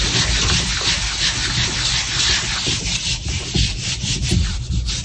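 Palms rubbing over the back of a sheet of Bristol paper pressed onto a gel plate, burnishing it to pull a ghost print: a faint, steady dry rustle that grows a little fainter in the second half.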